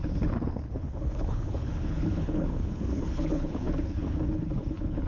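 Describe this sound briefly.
Steady wind buffeting the microphone of a GoPro mounted on a moving cargo bike, mixed with the rumble of the bike's tyres on a wet, slushy road.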